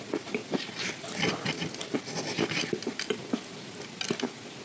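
Close-miked chewing of dry edible clay with paste: a run of small, irregular crunches and crackles.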